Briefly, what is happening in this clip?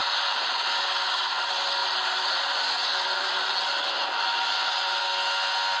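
Small single-seat ultralight helicopter's engine running steadily while it hovers just above the ground, a continuous buzz whose pitch drifts slightly as the pilot holds the hover.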